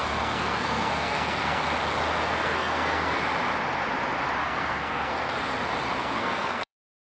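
Steady rush of wind on the microphone from riding a road bike, with a low hum of road traffic underneath. The sound cuts off suddenly about seven seconds in.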